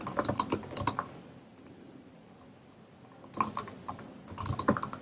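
Typing on a computer keyboard: a quick run of key clicks, a pause of about two seconds, then two more runs of clicks near the end.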